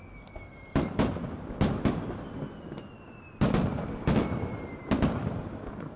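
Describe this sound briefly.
Aerial fireworks shells bursting in quick succession.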